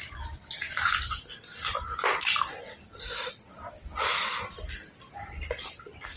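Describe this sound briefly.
A person chewing mouthfuls of rice and curry with raw vegetables: irregular crisp crunches and wet mouth smacks.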